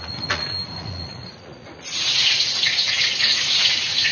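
Nuggets going into hot cooking oil in a wok: a sudden sizzle starts about one and a half seconds in and runs on as a steady hiss.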